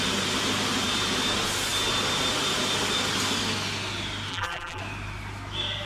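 Vacuum cleaner running with a steady whine. About three and a half seconds in it is switched off, and its motor whine falls in pitch as it spins down, with a click just after.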